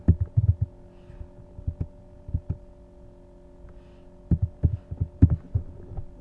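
Keystrokes on a computer keyboard: a quick run of clicks at the start and a few more scattered ones in the second half, over a steady low electrical hum.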